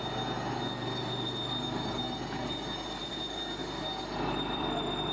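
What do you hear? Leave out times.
Vacuum pump on a 100 L vacuum emulsifying mixer running steadily, pulling a vacuum on the mixing tank: a continuous machine noise with a thin, high, steady whine.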